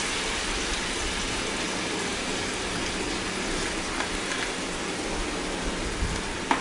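Chopped tomatoes and onions sizzling steadily in hot oil in a frying pan, with a few faint clicks.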